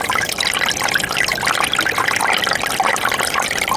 My favourite place: a valley with small river. Three parts recording. First part is atmosphere of the place, in the second part mics are right on a tiny ice of river and third part - contact mics on iced branch
Utenos rajono savivaldybė, Utenos apskritis, Lietuva, 12 December 2020, 15:30